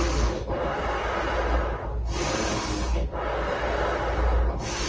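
A person breathing slowly and deeply: faint, airy inhales and exhales, each lasting one to two seconds, with short breaks between them.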